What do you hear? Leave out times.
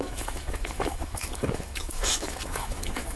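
Close-miked chewing and biting of a soft bread bun: many sharp mouth clicks and smacks at an irregular pace.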